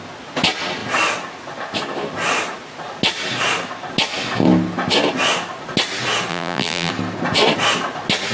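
1910 Crossley hit-and-miss engine firing: a sharp exhaust bang every one to three seconds at uneven gaps, with softer puffs between while it coasts on its flywheels without firing.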